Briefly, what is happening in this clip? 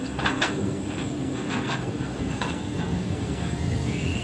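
Crawler excavator's diesel engine running steadily as it swings a log grapple loaded with logs.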